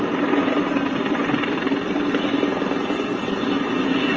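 Firefighting helicopter's rotor and engine, a steady drone with a fine rapid chop.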